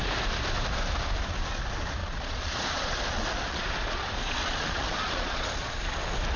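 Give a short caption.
Steady rushing noise with a low rumble, like wind or handling noise on the microphone.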